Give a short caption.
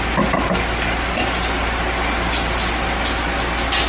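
Kitchen utensil knocks and clicks on a dish.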